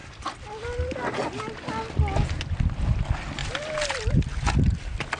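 Shovel digging into wet, rocky tidal mud for soft-shell clams, with wet squelching and sloshing and a couple of sharp knocks near the start. People's voices, a child's among them, talk over it.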